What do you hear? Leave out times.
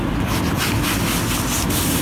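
Pen scratching on notebook paper in many short strokes, writing words and ruling the lines of a table.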